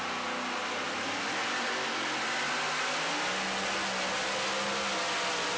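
Two-wheel-drive pulling truck's engine running at full throttle as it drags the weight-transfer sled down the dirt track: a loud, dense, steady engine noise.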